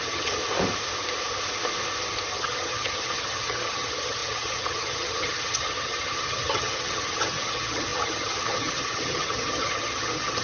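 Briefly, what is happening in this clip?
Chopped onions frying in oil in a stainless steel pot: a steady, faint sizzle, with a few light clicks scattered through it.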